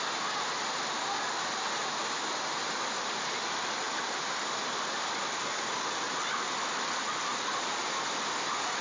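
Waterfalls pouring onto rock and into a pool: a loud, steady rush of falling water.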